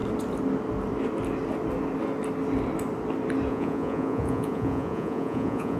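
Chewing and squelching of someone eating intestine meat, with small wet clicks, over a steady hum.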